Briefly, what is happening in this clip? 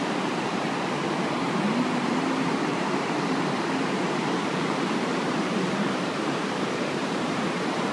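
Fukiware Falls: river water pouring over a broad rock ledge into a gorge and sheeting across the rock shelf in front, a steady, even rush of water.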